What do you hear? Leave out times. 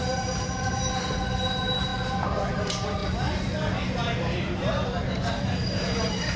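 Freight train wheels squealing on the rails: several steady high-pitched tones over a deep, continuous rumble.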